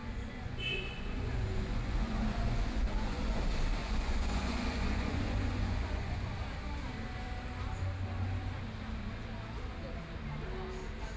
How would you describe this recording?
In front of the restaurant, Traffic Sound, Binaural recordings, Zoom H6+ Soundman OKM II